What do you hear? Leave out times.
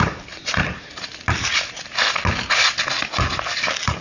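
Basketball being dribbled on concrete: a string of sharp bounces at an uneven pace.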